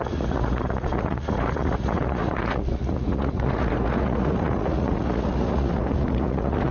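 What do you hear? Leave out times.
Wind rushing over the microphone of a camera on a moving motorcycle, a steady loud noise.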